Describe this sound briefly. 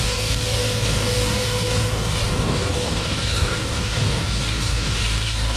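A hydroseeder's engine and slurry pump running steadily under load, with the hiss of the mulch slurry jetting from the hose nozzle.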